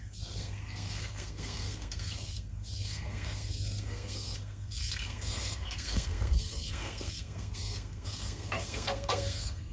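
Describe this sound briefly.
Krylon aerosol spray-paint cans hissing in many short bursts that start and stop, over a low steady rumble.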